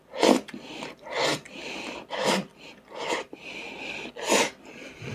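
A person slurping noodles off chopsticks: about five airy slurps roughly a second apart.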